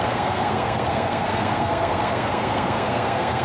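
Steady low rumbling background noise with a faint even hum, unchanging throughout; no speech.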